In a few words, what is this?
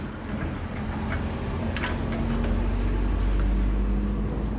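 motorbike engine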